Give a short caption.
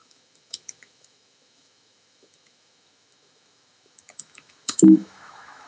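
Computer keyboard keystrokes, a few sparse clicks at a time.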